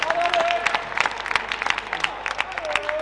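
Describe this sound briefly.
Spectators clapping after a won point in a badminton match, with individual claps standing out from a small crowd.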